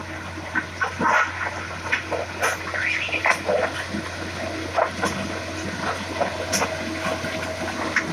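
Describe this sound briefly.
Plasser & Theurer PBR-400U-RS ballast regulator running with a steady engine hum, its plough pushing the track ballast so the stones crunch and clatter.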